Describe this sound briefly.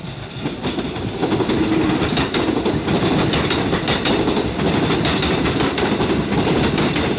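Kintetsu electric train running past close by over a level crossing, wheels clattering over the rail joints.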